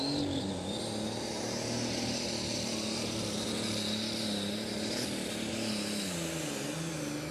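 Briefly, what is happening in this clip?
Super Stock pulling tractor's turbocharged engine running flat out while pulling the weight-transfer sled.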